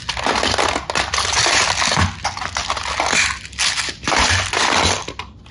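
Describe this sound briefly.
Hard plastic toy containers, clear boxes filled with beads and flower-shaped slime cases, clattering and rattling against each other as a hand rummages through a plastic basket.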